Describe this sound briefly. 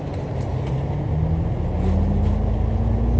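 Dennis Enviro500 MMC double-decker bus's diesel engine heard from inside on the upper deck. It pulls away and accelerates.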